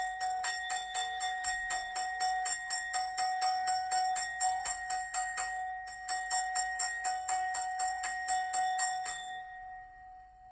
Sound effects > Other
Glass applause 11
A series of me recording multiple takes in a medium sized bedroom to fake a crowd. Clapping/talking and more original applause types, at different positions in the room. This glass applause series was done with different glasses and coffee spoons. With hindsight, I should have done some with water in them... Recorded with a Rode NT5 XY pair (next to the wall) and a Tascam FR-AV2. Kind of cringe by itself and unprocessed. But with multiple takes mixed it can fake a crowd. You will find most of the takes in the pack.